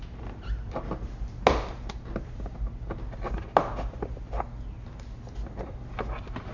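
Plastic trim tool and fingers tucking a dashcam cable into the edge of a pickup's headliner: light scrapes and clicks, with two sharper knocks, one a little under two seconds in and one about four seconds in.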